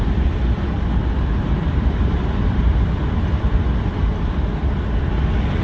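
Wind buffeting the microphone at the open window of a moving car, over a steady low road rumble.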